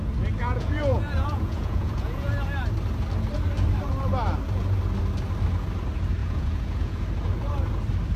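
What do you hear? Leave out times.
Large truck engine idling with a steady low rumble, under the voices of people talking.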